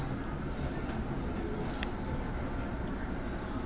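Steady low rumble of restaurant exhaust-hood ventilation over the tabletop hot pots and grill, with a couple of light utensil clinks about one and two seconds in.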